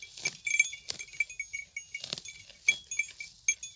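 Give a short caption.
Small metal bell on a goat's collar jingling steadily as the goat grazes, over frequent crisp clicks and crunches of dry grass being torn off and chewed close by.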